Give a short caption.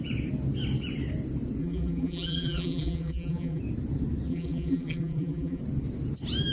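Birds calling: a few short, sharp chirps.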